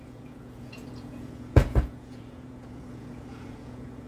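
Wooden spoon stirring chicken stock into a roux in a frying pan, with faint liquid sounds. A little before halfway, a glass measuring cup is set down with two sharp knocks a quarter second apart.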